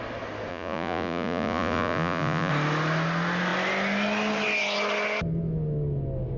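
Street-legal hatchback rally car's engine accelerating hard from the start, its pitch climbing steadily as it pulls away. About five seconds in, the sound switches to inside the car's cabin, duller, with the engine note dropping.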